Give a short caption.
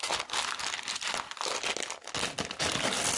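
Thin plastic zip-lock bags crinkling in irregular bursts as they are squeezed and opened, with small plastic beads rattling inside them and clicking as they spill out onto the slime.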